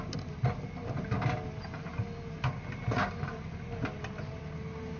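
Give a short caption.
Diesel engines of a Tata Hyva tipper truck and a JCB 3DX backhoe loader running steadily while the truck's hydraulic tipper raises its loaded body. A few sharp knocks break through now and then.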